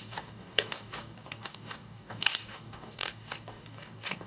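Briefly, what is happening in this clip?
White slime (clear slime with eyeshadow mixed in) being gathered, squeezed and rolled by hand.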